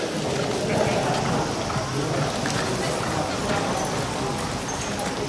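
Hoofbeats of a thoroughbred racehorse cantering past on the turf course, with indistinct voices around.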